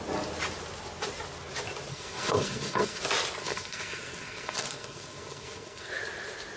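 Hens dust-bathing: faint scratching, rustling and pattering of dry soil and grass as they shuffle and flick dirt, with a louder flurry about two and a half to three seconds in.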